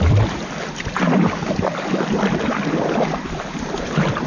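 Stand-up paddle blades dipping and pulling through river water from two paddlers on a tandem inflatable paddleboard, a stroke swelling roughly once a second.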